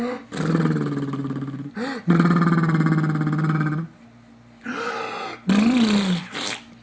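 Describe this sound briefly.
A baby making loud, low, gargly growling noises.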